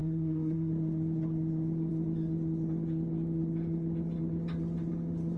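Airbus A321neo taxiing, heard from inside the passenger cabin: the engines and cabin running as a steady hum with two unchanging low tones.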